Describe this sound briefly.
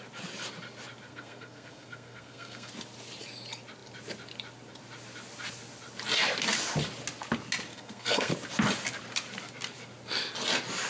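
Old Rottweiler sniffing at a laser pointer dot on the rug, its nose pressed to the floor, breathing in short noisy bursts.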